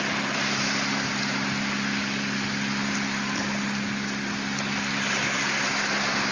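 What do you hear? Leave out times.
Small Mediterranean waves lapping and breaking on a sandy shore.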